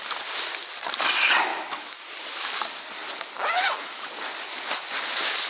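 Dry marsh reeds and grass rustling and crackling close by, with scattered small snaps and a brief squeaky call about three and a half seconds in.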